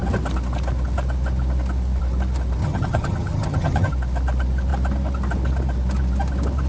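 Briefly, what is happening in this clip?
Caterham Super Seven's engine heard from the open cockpit, running at low, steady revs.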